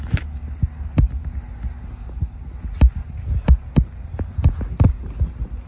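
Footsteps of someone walking, a series of low thumps at an uneven walking pace, over a steady low hum.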